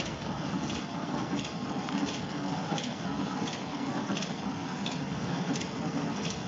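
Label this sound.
packaging machine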